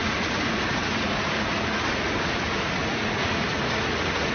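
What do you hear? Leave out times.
Fully automatic horizontal hydraulic baling press running: a steady, loud machine noise from its motor and hydraulic pump.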